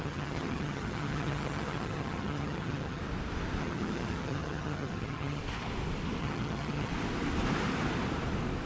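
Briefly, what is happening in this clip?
Sea waves washing against a rocky shore, with wind buffeting the microphone as a low rumble.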